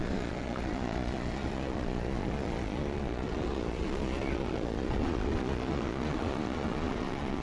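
Steady rushing of sea surf and wind, swelling a little about halfway through, with one short bump just after the start.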